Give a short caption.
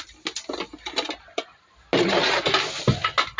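The hard plastic body and parts of a portable sauna's steam generator clicking and knocking as they are handled, in clusters of clatter with a few short pauses.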